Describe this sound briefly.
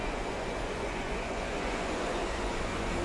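Jaguar XK straight-six engine idling fast and steadily just after a cold start, its idle set too high.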